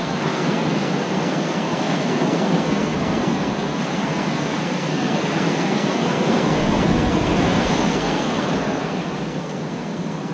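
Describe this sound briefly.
Surf breaking and washing up a sandy beach in a steady wash that swells and eases. Wind buffets the microphone at times.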